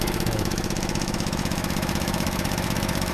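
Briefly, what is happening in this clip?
Car engine idling with a rapid, even ticking, while its EVAP canister purge valve is stuck open.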